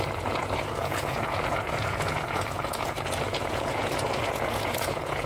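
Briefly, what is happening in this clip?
Steady hiss from the stove, with scattered small clicks and rustles from seasoning sachets and the pot being handled.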